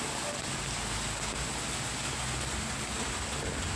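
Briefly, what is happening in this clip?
Light rain falling on a wet road, an even hiss with scattered sharp drop ticks, over a steady low hum.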